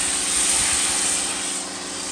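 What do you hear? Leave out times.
Pressure washer running: a steady motor hum under the hiss of the water spray.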